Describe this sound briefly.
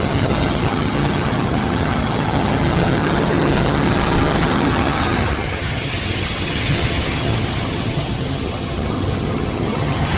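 Ocean surf breaking and washing up a sandy beach.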